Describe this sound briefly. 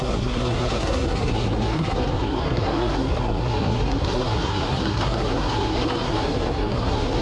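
UH-60 Black Hawk helicopter flying in low and hovering overhead, its rotor and turbine noise steady and loud.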